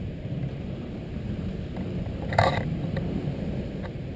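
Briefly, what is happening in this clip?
Inline skate wheels rolling down a smooth concrete ramp.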